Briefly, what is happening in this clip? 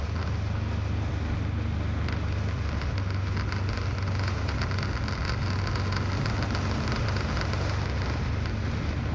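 Motorcycle riding at a steady cruising speed: the engine running with a continuous low rumble of wind and road noise.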